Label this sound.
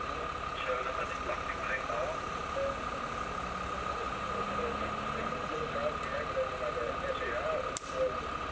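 fire engine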